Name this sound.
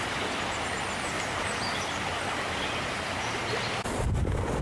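river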